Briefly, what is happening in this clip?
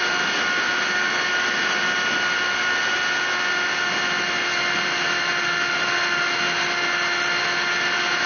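Model aircraft's motor and propeller running at a steady high whine, heard on board the plane, over a constant rush of wind noise.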